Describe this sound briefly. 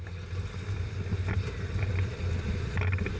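Lifted Jeep Cherokee XJ crawling along a rough dirt trail, heard from under the chassis: a steady low drone of engine and drivetrain, with frequent sharp knocks and rattles from the underbody as the axle and suspension work over the bumps.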